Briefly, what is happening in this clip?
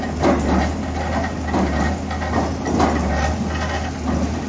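A heavy engine running steadily, its low note pulsing, with irregular knocks and clanks over it.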